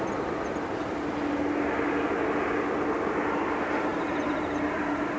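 Boeing 787-8 Dreamliner's Rolls-Royce Trent 1000 turbofans on landing approach, a steady jet noise with a steady low hum that grows a little louder after about a second and a half as the airliner draws nearer.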